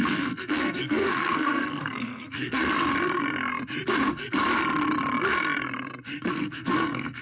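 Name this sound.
bear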